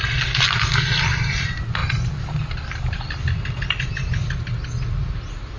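Dry leaves and twigs crackling and rustling underfoot, loudest about half a second in, over a steady low rumble. Faint short high chirps come in the middle.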